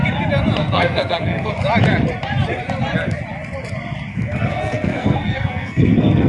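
Distant, indistinct voices of people talking and calling across an open ground, over a low rumble that gets louder about six seconds in.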